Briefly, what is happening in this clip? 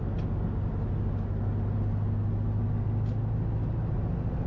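Scania 144's V8 diesel engine running under way, heard inside the truck cab as a steady low drone.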